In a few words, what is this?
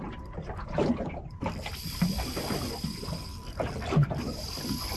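boat hull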